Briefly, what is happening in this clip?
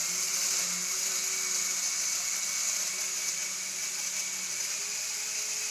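Countertop blender running at speed, blending a thick shake of ice, peanut butter, milk and protein powder.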